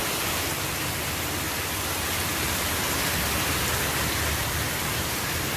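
Heavy rain pouring down on streets and roofs, a steady hiss.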